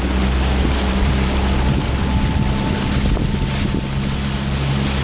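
A boat's engine running steadily with a low hum, under wind buffeting the microphone and water washing past. Two short knocks, one just after the start and one about three seconds in.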